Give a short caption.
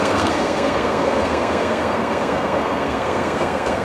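VR Sr1 electric locomotive running along the track and drawing away: a steady rumble of wheels on rail that slowly grows fainter.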